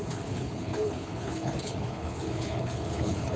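Steady rumble of a moving double-decker passenger train, heard from inside the carriage corridor: wheels on rails and running noise of the coach.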